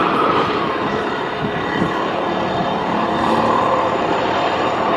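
Steady mechanical engine drone over a wash of noise, with faint held tones layered in.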